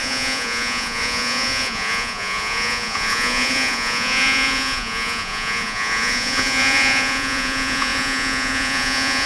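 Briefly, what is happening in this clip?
Ski-Doo two-stroke snowmobile engine fitted with an RK Tek 860 big-bore kit, running well under throttle, its pitch rising and falling as the rider works the throttle.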